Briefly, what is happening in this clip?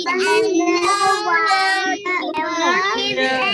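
Several children reading a sentence aloud in chorus, their voices overlapping and out of step, heard through a video call.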